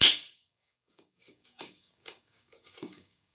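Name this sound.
soda can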